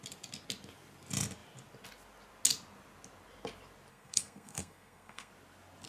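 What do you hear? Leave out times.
Plastic Lego bricks clicking as small pieces are handled and pressed onto a toy truck's chassis: irregular sharp clicks with a few short rustling scrapes.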